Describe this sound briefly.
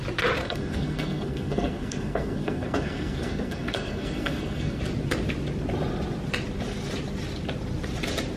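Rustling and crinkling from a paper bag and potted ivy plants being handled, with scattered knocks.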